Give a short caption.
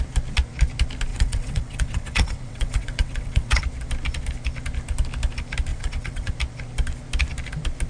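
Continuous typing on an Akko ACR Top 40 acrylic-cased 40% keyboard with Akko Fairy silent linear switches and SA profile double-shot ABS keycaps. The keystrokes are mostly low thuds.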